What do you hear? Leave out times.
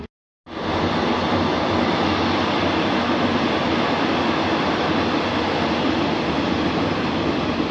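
Train running at speed, heard from on board: a steady rushing rumble with a low hum underneath.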